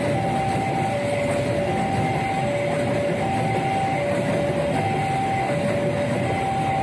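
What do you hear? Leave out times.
Level-crossing warning alarm sounding two alternating tones in a steady repeating pattern. Under it runs the noise of a CC 201 diesel-electric locomotive and a long train of empty flat wagons rolling past.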